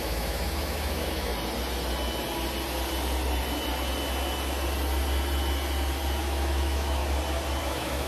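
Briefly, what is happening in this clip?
Battery-powered air inflator pumping air into an inflatable boat, running steadily with a whine.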